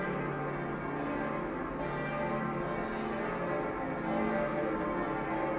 Marienplatz, Munich 德國 - Bells
Walking around the square, Church bells, A lot of tourists, Footsteps